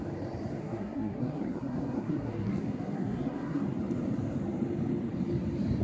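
Jet airliner engines heard across an airport apron: a steady low rumble with a faint held hum, growing a little louder toward the end.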